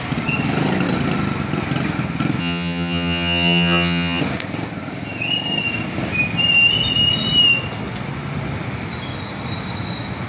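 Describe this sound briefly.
Slow, congested street traffic heard from a motorcycle: small motorcycle engines running and idling close by.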